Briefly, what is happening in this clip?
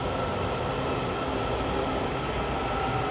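Washington Metro subway trains moving in the underground station: a steady rumble with whining tones that glide slowly up and down in pitch, and a few faint clicks.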